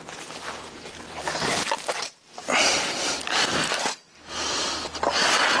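Slide-hammer wedge log splitter being worked: the weight scrapes along the metal shaft and slams down on the wedge three times, about two seconds apart, each a sharp knock, driving the wedge into a log.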